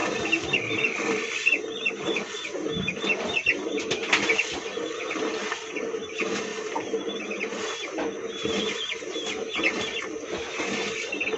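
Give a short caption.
Cow being hand-milked: thin jets of milk squirting in a quick, uneven rhythm into an aluminium bucket. Birds chirp and chickens call in the background.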